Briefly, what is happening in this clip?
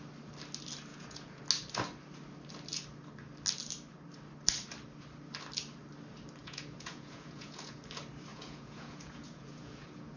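Irregular clicks and crackles of a thin pry tool and fingers working at the glued-in battery of an opened smartphone, whose pull tabs have broken so the battery will not come out.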